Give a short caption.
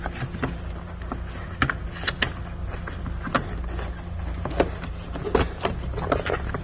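Scattered sharp clicks and knocks of plastic trim and the rubber cowl seal being handled and pulled in a car's engine bay, over a steady low rumble and faint hum.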